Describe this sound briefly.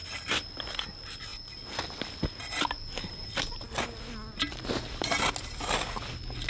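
Steady high-pitched drone of forest insects.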